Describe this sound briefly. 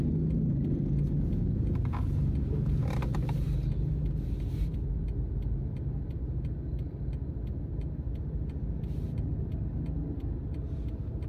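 Car running, heard from inside the cabin.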